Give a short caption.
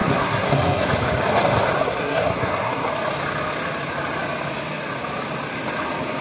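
Passenger train rolling away along the track after passing, its rumble fading steadily.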